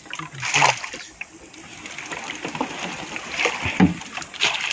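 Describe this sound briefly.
Small boat moving through shallow water: water sloshing and splashing against the hull.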